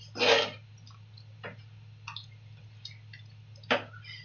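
Steel spoon stirring thick, creamy dal makhani in a non-stick pan. There is a soft squelch about half a second in, then a few faint clicks of the spoon against the pan, the sharpest just before the end.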